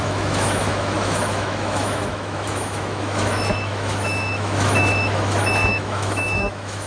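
Side-sealing zipper bag making machine running, a steady hum under the busy clatter of its sealing and cutting cycle. From about three and a half seconds in, five short high beeps sound about half a second apart.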